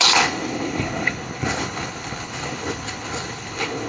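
Two quick sharp clicks close together just after the start, from the plastic diff-fluid bottle being handled and set aside, followed by faint small handling ticks and rustles against near silence.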